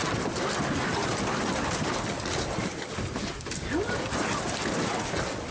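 Homemade wooden dog carpet mill running under a walking dog: the duct-taped carpet belt rolls over ABS-pipe rollers on bearings, making a continuous clatter of knocks with the dog's steps.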